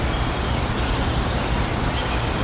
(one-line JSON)
{"title": "Victoria St, Kingston, ON, Canada - My Backyard 12:16pm", "date": "2020-09-16 12:16:00", "description": "This is the sounds of my backyard :)\nPretty peaceful am I right", "latitude": "44.24", "longitude": "-76.50", "altitude": "101", "timezone": "America/Toronto"}